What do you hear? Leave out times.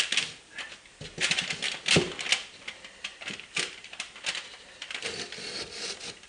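Irregular clicks, knocks and scrapes of a foil-wrapped steel block and a fire brick being set and shifted on the floor of a small heat-treating kiln.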